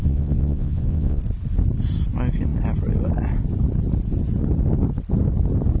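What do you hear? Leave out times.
Wind buffeting the camera microphone: a loud, continuous low rumble that rises and falls unevenly.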